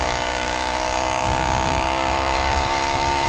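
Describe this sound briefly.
Custom GT90 two-stroke motorized-bicycle engine with case-reed induction, Project X cylinder and MZ65 expansion pipe, running under load while riding.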